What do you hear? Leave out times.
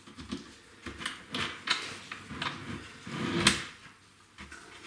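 Hand work on wooden jig parts: a series of irregular knocks and clicks with some rubbing.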